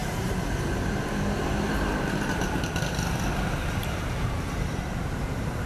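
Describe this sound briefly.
Steady road traffic noise from motorbikes and cars passing on a wet street.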